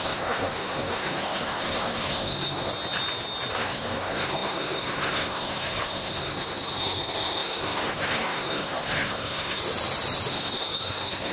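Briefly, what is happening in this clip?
Insect chorus in tropical forest.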